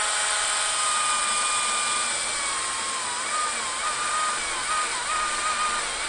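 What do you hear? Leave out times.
STIHL MSA 220 C battery chainsaw cutting through a log of dried Australian bloodwood.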